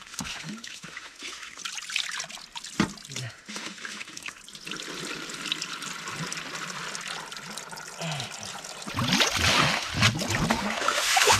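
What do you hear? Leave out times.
Water trickling and splashing onto a wet concrete slab while hands slosh and rinse in aluminium basins and a wok, with many small splashes.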